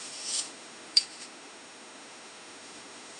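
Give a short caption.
A Mora Bushcraft knife's steel blade stroked across the diamond side of a Fallkniven DC4 pocket sharpener.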